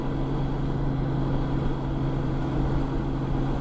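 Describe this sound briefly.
Honda Gold Wing motorcycle running steadily at cruising speed, its engine drone holding one pitch under a constant rush of wind and road noise.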